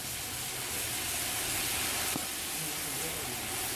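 Mutton pieces sizzling steadily as they fry in ghee in a pot over a wood fire, with a single sharp click a little past halfway.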